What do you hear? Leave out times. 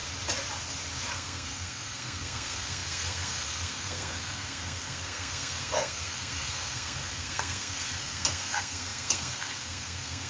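Chopped cabbage and carrot sizzling as they are stir-fried in a stone-coated wok, with a stainless-steel ladle clinking and scraping against the pan at irregular moments.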